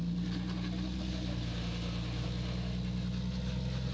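Turbocharged Jeep Wrangler TJ engine running at a steady, unchanging pitch under load as the Jeep crawls up a sandstone rock ledge.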